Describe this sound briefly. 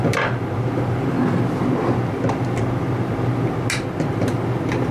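Scattered sharp metal clicks and knocks as freshly poured lead jig heads are pried out of an aluminum jig mold with pliers and set down on a wooden bench, over a steady low hum.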